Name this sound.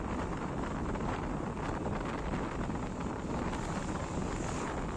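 wind noise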